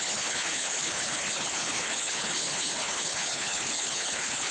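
Small waterfall splashing down a rock face close to the microphone: a loud, steady rush of water.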